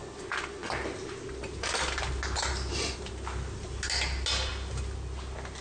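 Sharp clinks and crunches of broken glass and metal debris, about six scattered strikes, the loudest about two and four and a half seconds in, over a low steady hum.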